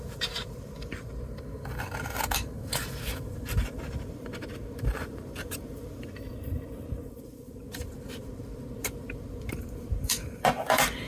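Cardstock being handled and shifted, with scattered light rustles and taps, then a few sharp scissor snips cutting through the card near the end.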